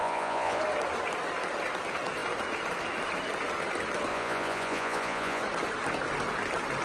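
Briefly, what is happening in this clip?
Large concert-hall audience applauding steadily.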